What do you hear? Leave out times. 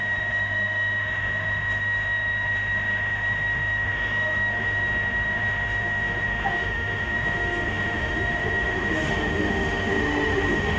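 Indian Railways EMU local train approaching.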